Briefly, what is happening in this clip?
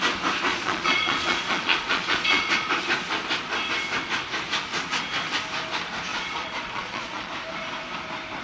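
Baldwin 2-6-2 narrow-gauge steam locomotive No.12 chuffing past.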